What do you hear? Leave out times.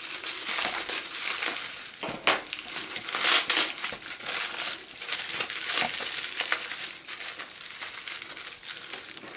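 Plastic bubble wrap crinkling and crackling as hands cut and pull it open around a small wrapped item.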